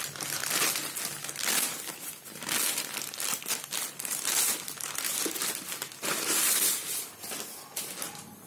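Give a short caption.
Grey plastic courier mailer bag being handled and torn open by hand.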